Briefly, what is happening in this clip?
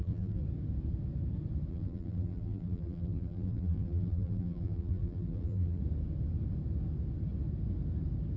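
Steady low rumble of a Boeing 767-300's engines and rushing air, heard inside the cabin from a window seat during the descent on approach. It holds even throughout, with no change in pitch or level.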